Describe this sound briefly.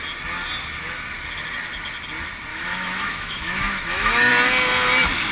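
Snowmobile engines running and revving, the engine note sweeping up and falling back several times as the sleds accelerate and ease off along the trail.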